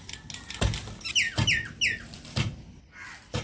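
A long wooden pestle pounding cracked maize in a mortar: three dull strikes about a second apart, the first the loudest. Three short high falling whistles come about one and a half seconds in.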